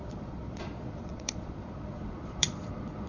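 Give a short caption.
Small metal parts of an Abu Garcia Ambassadeur 1500C baitcasting reel clinking and tapping against each other and against metal parts dishes as the reel is taken apart.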